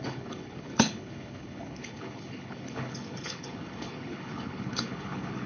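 Hand-eating sounds: fingers mixing rice on a steel plate and mouth smacks while chewing, heard as scattered soft clicks and smacks. The sharpest comes about half a second in, and a small cluster falls a little past the middle.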